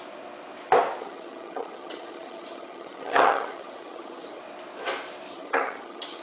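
Kitchen knife chopping onion on a wooden cutting board: about seven uneven knocks of the blade on the board, the loudest about half a second in and halfway through, over a faint steady hum.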